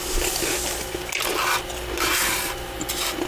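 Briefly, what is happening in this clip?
Freezer frost crunching and crackling as chunks are broken and scraped off the frosted freezer walls by hand: irregular sharp crunches.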